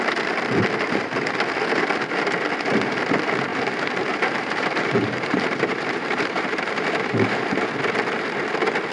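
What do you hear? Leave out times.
Rain falling on a car's roof and windshield, heard from inside the car: a steady hiss with scattered soft knocks of heavier drops.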